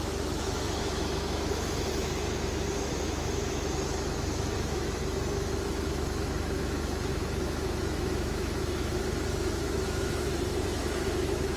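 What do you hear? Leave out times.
Jet engines of a taxiing widebody airliner.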